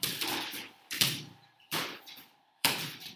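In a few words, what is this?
basketball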